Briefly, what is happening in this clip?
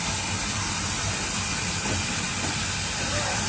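Kitchen tap running steadily, with a smooth, even hiss of water.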